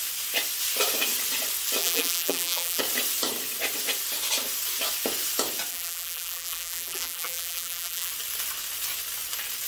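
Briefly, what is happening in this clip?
Metal spatula scraping and tossing rice vermicelli with pork and egg in a hot steel wok, over a constant frying sizzle.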